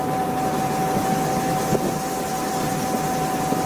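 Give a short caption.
1928 Graham Brothers truck running down the road, with engine and road noise heard from inside the open cab.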